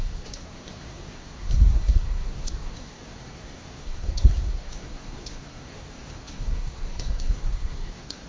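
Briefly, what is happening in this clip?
Computer mouse clicking: short, sharp clicks coming singly and in quick little clusters at irregular intervals.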